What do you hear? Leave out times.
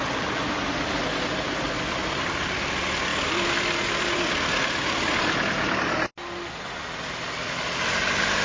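Ford Model T four-cylinder side-valve engines running as the cars drive past one after another. The sound swells and fades as each car approaches and goes by, and it breaks off abruptly a few times.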